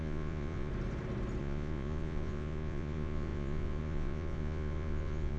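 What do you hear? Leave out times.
Fiat 80-90 DT tractor's diesel engine running steadily under way, heard from inside the cab.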